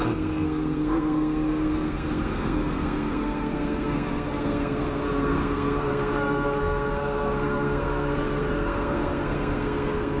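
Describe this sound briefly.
Sport-bike engine and exhaust running while riding.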